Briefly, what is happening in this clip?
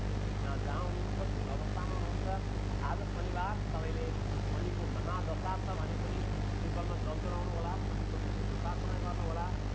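A man talking steadily over a constant low hum and a faint high steady whine.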